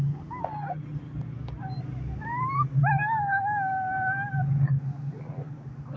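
Puppy whining while play-fighting: a rising whine about halfway through, held at a steady pitch for about a second and a half, over a low rumble.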